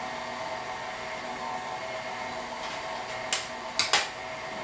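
Stand mixer running at low speed with a steady hum as it mixes a thick batter in its stainless steel bowl. About three and a half seconds in, a few sharp clicks sound as a utensil knocks against the bowl.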